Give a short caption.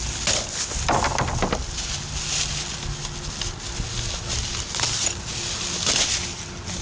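Plastic bags, bubble wrap and cardboard rustling and crinkling as trash is shifted about in a dumpster, with scattered knocks.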